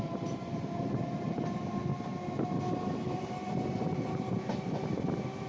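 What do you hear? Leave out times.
Running noise of a moving electric passenger train, heard from its open doorway: wheels clicking irregularly over the rails under a steady rumble, with a motor whine that rises slowly in pitch as the train picks up speed.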